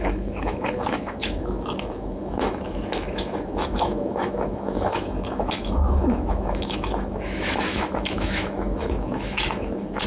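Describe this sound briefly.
Close-miked eating by hand: wet chewing and lip smacking of rice and fish curry.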